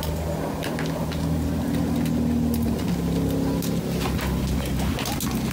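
Cockatiel pecking and cracking seeds from a millet spray: faint, scattered small clicks, with a faint low steady hum underneath.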